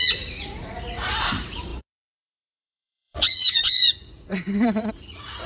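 Jenday conures giving loud, shrill squawks: one call just after the start and two more about three seconds in. A dead-silent gap of about a second and a half falls between them.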